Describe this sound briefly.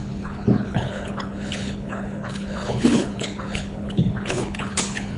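Eating sounds: chewing and slurping of noodles and broth, with scattered short clicks of chopsticks against bowls, over a faint steady hum.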